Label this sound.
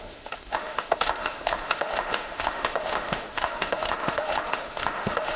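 oil transfer pump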